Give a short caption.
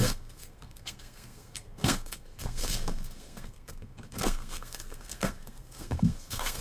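A cardboard shipping case being opened and emptied by hand: cardboard rustling, scraping and tearing.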